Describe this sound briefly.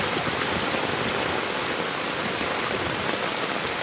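Heavy tropical rain pouring down, a loud, dense, unbroken hiss.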